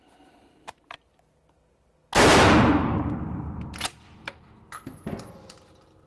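A single shot from a 12-gauge Mossberg 590M pump-action shotgun firing 00 buckshot: one sharp, very loud blast with a long echoing tail of about a second and a half off the indoor range walls. Then a few sharp mechanical clacks as the gun is handled.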